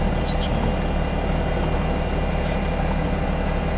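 Steady low hum inside a car cabin, with a few faint ticks.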